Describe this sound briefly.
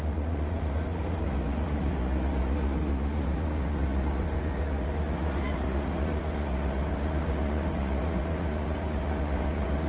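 A Caltrain diesel locomotive idling steadily with a deep, even rumble. It cuts off abruptly and is replaced by a distant approaching train: its multi-note horn gives a short blast.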